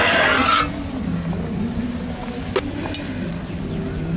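A metal cooking pot is handled while the boiled elephant foot yam is checked for doneness. There is a short noisy rush of under a second at the start, then two sharp clinks close together about midway.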